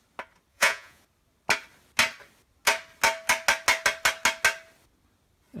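A Roomba HEPA filter cartridge tapped against the rim of a pan to knock the trapped dust out: a few spaced sharp knocks, then a quick run of about nine taps, roughly five a second, with a ringing tone under them.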